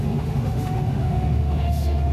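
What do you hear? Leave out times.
Interior of a Volvo B7TL double-decker bus on the move, its six-cylinder diesel engine giving a steady low rumble.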